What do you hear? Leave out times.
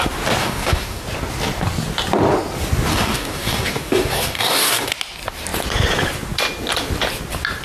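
Power driver spinning down the two main bearing cap bolts on a small-block Chevy block in several short runs.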